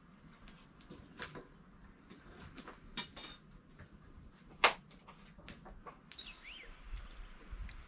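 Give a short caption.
Metal cookware being handled while cooking: pots and utensils clinking, knocking and scraping at irregular moments.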